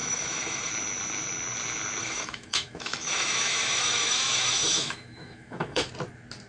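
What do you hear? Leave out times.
Cordless drill with a twist bit boring out the screw holes of a plastic 40 mm fan frame.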